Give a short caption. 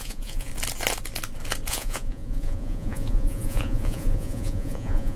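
A foil Yu-Gi-Oh! booster pack wrapper being crinkled and torn open by hand.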